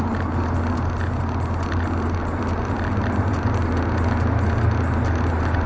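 Cabin noise of a Mazda car cruising through a road tunnel: a steady low engine drone with an even rush of tyre and road noise, and no gear change or sharp event.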